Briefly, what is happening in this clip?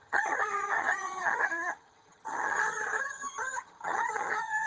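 Newborn male puppy whining.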